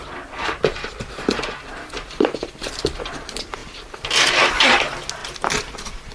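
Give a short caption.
Paper wrapping rustling and crinkling as it is pulled off and out of a handbag, with scattered light clicks and taps from handling the bag.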